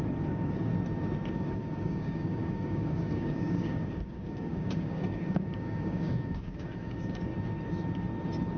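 Cabin noise inside an Airbus A320 taxiing: a steady low hum of the engines and airframe, with a faint constant high tone.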